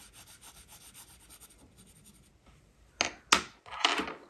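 Colored pencil shading on paper: quick, light, repeated scratchy strokes of a soft Prismacolor pencil. They are followed about three seconds in by two sharp taps and a short, louder scratching stroke.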